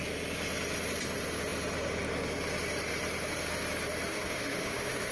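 Tractor diesel engine running steadily at idle, with two light clicks in the first second and a half.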